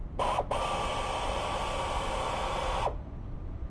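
Air ratchet with a T30 Torx bit driving a fastener on the engine: a short burst, a brief pause, then a steady run of about two and a half seconds that cuts off sharply, a hissing whir with a faint steady whine.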